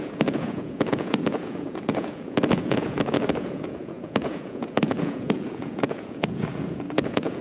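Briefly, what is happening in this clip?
Fireworks display with aerial shells bursting.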